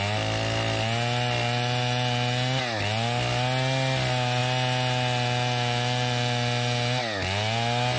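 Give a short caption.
Stihl 070 chainsaw's large two-stroke engine at full throttle, rip-cutting lengthwise along a pine log, its pitch dipping briefly now and then under load.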